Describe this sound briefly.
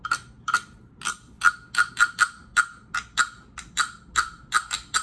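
Wooden frog guiro played with a stick rubbed along the ridges on its back.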